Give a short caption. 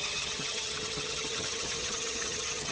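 Electric motor of a Redcat Gen7 Pro RC crawler whining at a steady pitch as it drives through wet mud, over a steady hiss of rain.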